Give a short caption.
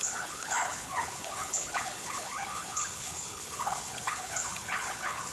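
A flock of birds calling: many short calls overlapping in a dense, irregular chatter that thins out now and then. A faint high ticking runs behind it.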